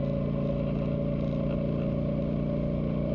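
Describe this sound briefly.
Cruiser motorcycle engine running under way.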